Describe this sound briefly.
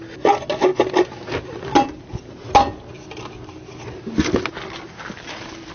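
Chrome aftermarket center cap being handled and pressed onto a dually truck wheel's hub over the lug nuts: a string of sharp clicks and knocks.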